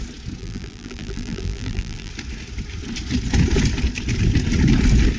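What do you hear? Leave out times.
Wind rushing over the microphone as a mountain bike rolls down a singletrack trail, with frequent rattles and knocks from the bike and tyres on the ground.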